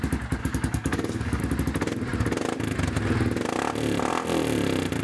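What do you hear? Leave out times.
Yamaha Wolverine 450 ATV's single-cylinder four-stroke engine started and run with no exhaust fitted, a loud, rapid pulsing straight off the bare exhaust port.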